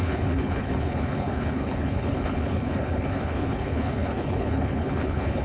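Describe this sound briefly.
Car engine idling, heard inside the cabin of the stationary car as a steady low hum.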